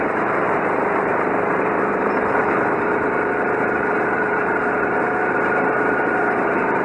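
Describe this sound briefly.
Go-kart's small engine running at a steady, held speed, heard from on board the kart.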